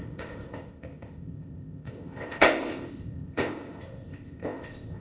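Parts and wiring being handled inside a sheet-metal fluorescent troffer: small clicks, then three sharp knocks about a second apart, the first, a little over two and a half seconds in, the loudest.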